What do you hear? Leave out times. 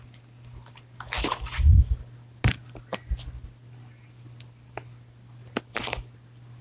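Rustling and scraping handling noise from a hand moving against the phone and the fabric.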